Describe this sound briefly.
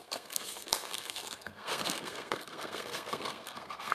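Paper and cardboard packaging crinkling and rustling as crinkle-cut fries are tipped out of a cardboard fry carton onto the table.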